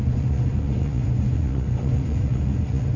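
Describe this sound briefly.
Steady low hum of background noise.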